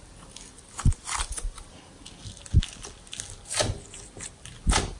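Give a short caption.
Soft modelling clay being pulled from a plastic tub and squeezed by hand, giving irregular sharp, sticky clicks and pops.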